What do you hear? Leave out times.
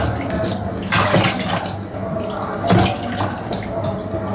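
Kitchen tap running into a stainless steel sink as a cat is rinsed and rubbed by hand under it, the water splashing off its fur, with a few sharp knocks.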